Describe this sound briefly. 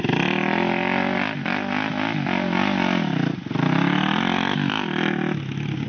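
Predator four-wheeler's engine revving hard again and again, its pitch rising and falling as the quad spins its wheels in the mud.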